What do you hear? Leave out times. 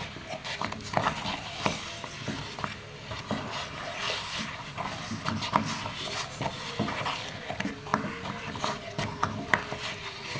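Spatula stirring a thick, sticky sago-starch dough in a non-stick pot: irregular wet squelches and smacks as the dough folds over, with the spatula scraping the pot.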